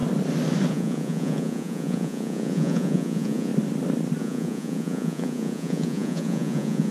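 Ginger-and-white kitten purring steadily while being stroked, the purr close to the microphone.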